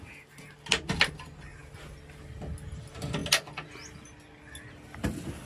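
Sharp clicks and clunks from the cab hardware of an ACE AX-124 backhoe loader as the roof hatch and door are worked: two about half a second in and another louder one past the middle, over a faint steady hum.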